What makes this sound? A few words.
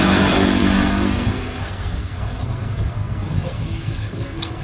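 motor vehicle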